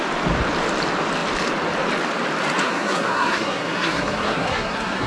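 Steady rush of moving creek water around a kayak, with small splashes and a low knock less than half a second in.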